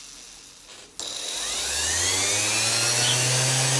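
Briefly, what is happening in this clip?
Electric random-orbit sander running at a steady whine.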